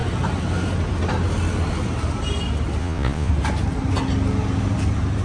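Steady low rumble of motor vehicles in street traffic, with a few faint clicks.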